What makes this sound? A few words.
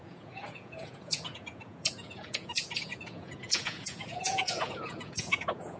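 animal calls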